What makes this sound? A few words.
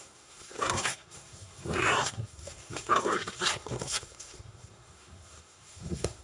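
dog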